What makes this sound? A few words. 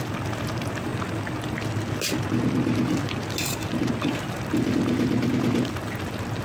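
rice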